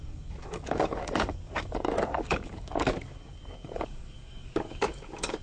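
Metal hand tools clattering and clinking as they are rummaged through and handled, in a string of irregular knocks and clinks.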